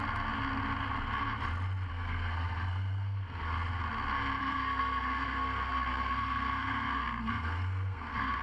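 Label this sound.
kart engine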